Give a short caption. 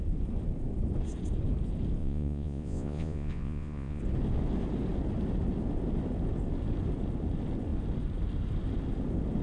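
Wind from the paraglider's forward flight buffeting the camera's microphone: a steady, low rushing rumble.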